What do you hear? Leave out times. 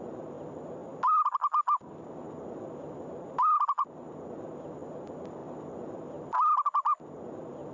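Zebra dove (perkutut) 'ngerot' lure call.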